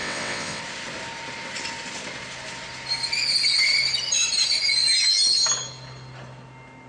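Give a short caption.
Two ED45 electric locomotives and a boxcar rolling slowly through the station yard, steel wheels squealing in high tones on the rails and points.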